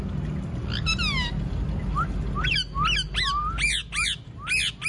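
Rose-ringed (Indian ringneck) parakeet calling: one falling call about a second in, then a quick run of short, sharp screeches through the second half.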